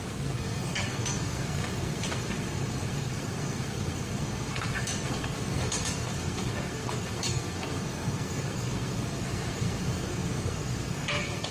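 Steel wrenches clinking now and then against the nuts and bolts of a 4-inch pipe flange as the nuts are turned: a handful of sharp, separate metallic clicks over a steady low hum.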